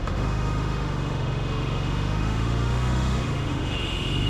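Royal Enfield Bullet's single-cylinder engine running under way as the motorcycle rides through traffic. The engine note dips briefly about three and a half seconds in, then picks up again.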